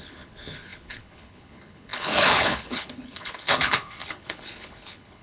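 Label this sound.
paper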